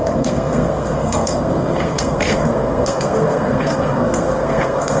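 Woodpecker pecking at tree bark: faint, sharp taps at an irregular pace, roughly two a second.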